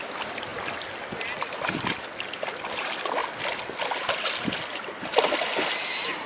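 A hooked bonnethead shark thrashing at the water's surface, splashing and churning the water. About five seconds in comes a louder splash lasting about a second.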